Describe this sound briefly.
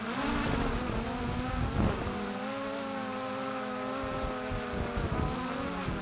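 Xiaomi quadcopter drone's motors and propellers buzzing steadily in flight.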